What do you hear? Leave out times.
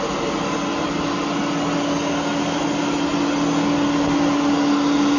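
Ecovacs Deebot OZMO T8+ robot vacuum running on carpet: a steady whine from its suction motor over brush and wheel noise.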